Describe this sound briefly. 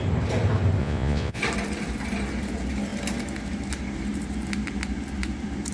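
Budgerigars feeding: scattered small clicks and taps of beaks pecking at seed and greens and feet shifting on newspaper.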